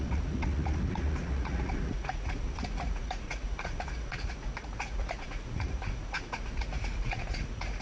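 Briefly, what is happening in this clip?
Hooves of a 13.2hh pony clip-clopping at a steady walk.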